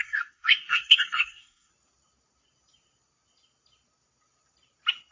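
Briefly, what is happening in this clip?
Caged decoy bulbul calling: four bursts of quick chattering notes with silent gaps between them.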